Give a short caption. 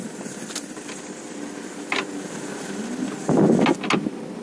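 Hand rivnut gun being worked at a Jeep tailgate: scattered sharp metal clicks.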